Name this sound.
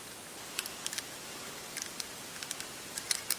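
padlock key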